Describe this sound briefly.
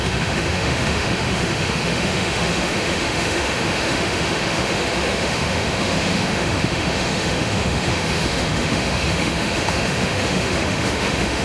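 Freight train cars, mostly covered hoppers and gondolas, rolling steadily past, their steel wheels running on the rails.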